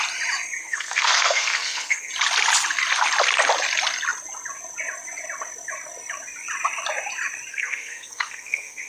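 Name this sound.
water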